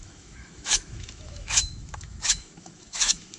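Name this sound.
knife cutting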